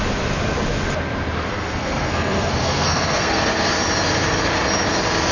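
Steady engine rumble in outdoor city noise, slowly growing louder from about three seconds in.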